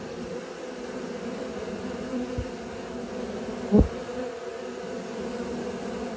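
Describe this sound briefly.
Many honeybees buzzing at a hive entrance as they take off and land, a steady low hum, typical of young bees making orientation flights. A few short low bumps break into the hum.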